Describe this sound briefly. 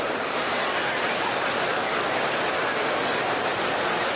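Large stadium crowd, a steady, even hubbub with no distinct cheers or claps standing out.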